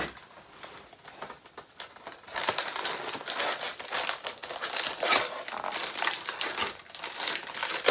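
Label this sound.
packaging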